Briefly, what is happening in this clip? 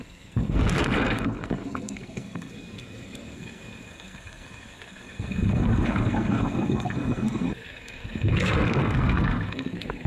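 Scuba diver breathing through a regulator underwater.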